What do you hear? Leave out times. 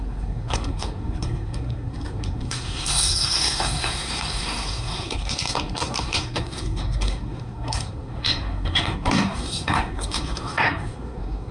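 Diamond painting kitting up: irregular clicks and taps of small plastic storage containers.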